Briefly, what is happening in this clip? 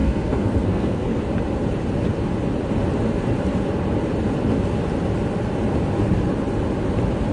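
Steady running noise of a car on a wet road, heard from inside the cabin: engine and tyre noise.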